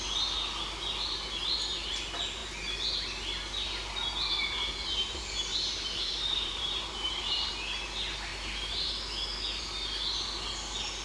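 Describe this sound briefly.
Many birds calling at once: a dense chorus of short, high chirps and whistles, some falling in pitch, going on without a break.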